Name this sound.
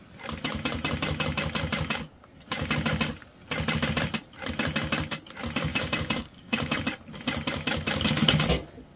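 sewing machine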